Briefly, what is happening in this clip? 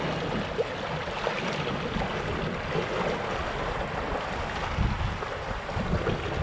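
Shallow seawater splashing and sloshing as several people wade through it pushing a small seaplane, with wind buffeting the microphone.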